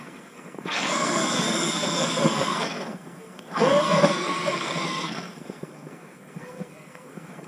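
Traxxas Maxx RC truck's brushless electric motor and drivetrain whining under two bursts of throttle, each about two seconds long, the pitch climbing as each burst starts.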